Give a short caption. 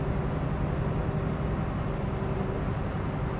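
Steady drone of a truck's engine and road noise heard from inside the cab while driving, with an even low hum throughout.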